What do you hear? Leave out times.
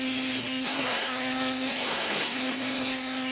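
Scroll saw running with a steady motor hum, its fine reciprocating blade cutting through plywood.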